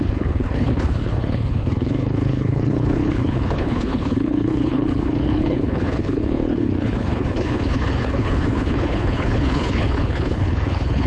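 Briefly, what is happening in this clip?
Yamaha YZ450FX dirt bike's single-cylinder four-stroke engine, heard close from the bike itself on a rough trail. It revs up and eases off again and again, with clatter from the bike over rocky ground.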